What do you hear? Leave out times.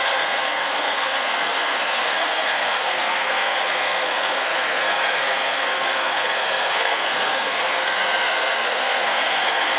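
HO scale model diesel locomotives running at a steady speed, their LokSound sound decoders playing a diesel engine sound through small on-board speakers, thin with almost no bass. The sound holds steady, with no horn or change in engine notch.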